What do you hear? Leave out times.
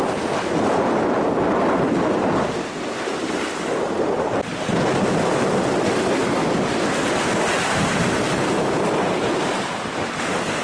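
Strong gusting wind buffeting the microphone over choppy, wind-driven lake waves.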